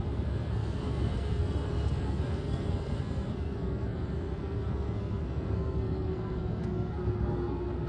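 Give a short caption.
Airplane cockpit noise on the final moments of a landing approach.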